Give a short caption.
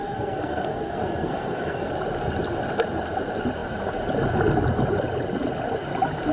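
A scuba diver's regulator breathing, heard underwater through the camera housing.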